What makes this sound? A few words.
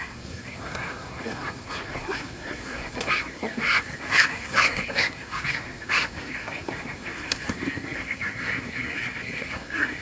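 goose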